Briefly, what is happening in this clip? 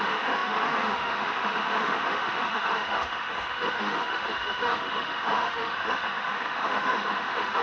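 CRT 6900N CB radio on FM putting out steady static hiss through its speaker, from a weak long-distance skip signal with no clear speech.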